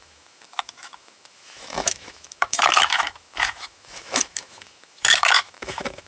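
Small trinkets, among them rocks and a penny, clattering as they are dropped and jostled into a toy treasure chest: several separate rattling clatters, starting about one and a half seconds in.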